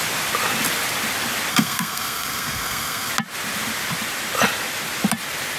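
Sharp cracks and snaps of a brittle old plastic bucket rim being broken off with pliers: two snaps about one and a half seconds in, a louder one just past the middle, and a quick double snap near the end, over a steady hiss.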